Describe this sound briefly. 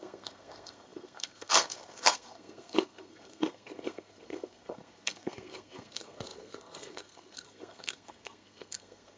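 A person chewing a mouthful of rice and side dishes close to the microphone, with wet mouth sounds and repeated sharp crunches, a few of them much louder.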